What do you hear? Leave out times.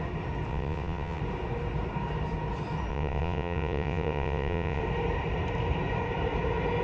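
Dubai Metro train running at speed, heard from inside the carriage: a steady rumble of wheels on rail with a steady whine that drifts slightly in pitch.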